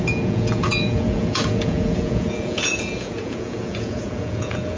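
Glass beer bottles clinking as they are taken off a shelf and set into a plastic shopping basket: a handful of sharp clinks in the first three seconds, over a steady low hum.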